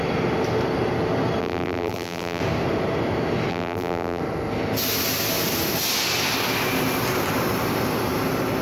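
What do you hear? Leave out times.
New York City subway R62A train running, a steady rumble with a few held tones.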